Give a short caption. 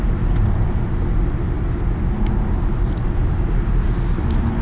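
Electrical tape being stretched and wrapped tightly around an apple tree graft, heard as faint scattered clicks over a low steady rumble.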